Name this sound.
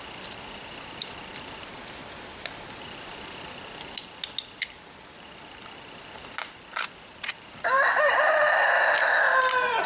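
rooster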